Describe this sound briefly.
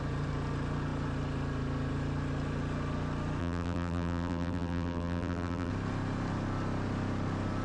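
Quad bike engine running steadily while the bike drives along a gravel track.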